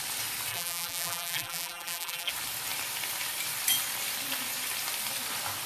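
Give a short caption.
Chicken pieces in spice paste sizzling in a frying pan while being stirred with a spatula: a steady frying hiss, broken by occasional knocks and scrapes of the spatula against the pan.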